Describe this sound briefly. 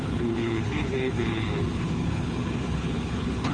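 Case CX80 excavator's diesel engine running steadily while the hydraulics work the boom and thumb, heard from inside the cab.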